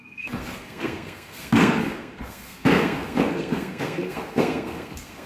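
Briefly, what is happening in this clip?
Taekwondo sparring: kicks land with thumps on the fighters' padded chest protectors.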